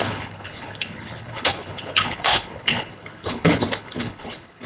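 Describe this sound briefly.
Two people eating rice and curry by hand: irregular chewing and lip-smacking clicks, with fingers working food on metal plates.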